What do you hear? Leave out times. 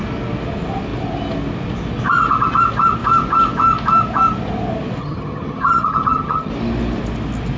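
Zebra dove (perkutut) cooing.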